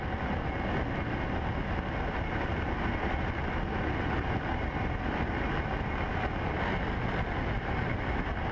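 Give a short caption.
1987 Honda VT500 Shadow's V-twin engine running steadily at cruising speed, heard from a handlebar-front mount together with a steady rush of wind and road noise.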